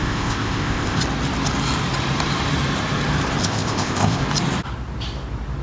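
Crinkly rustling of a satin lining cloth with small crackles and clicks as hands pack dried edible bird's nest into a plastic tub. About four and a half seconds in it cuts off to quiet room tone.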